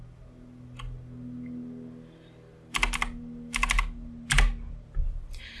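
Computer keyboard keys pressed a handful of times, sharp clicks in small clusters about three seconds in and again around four to four and a half seconds, over a faint steady low hum.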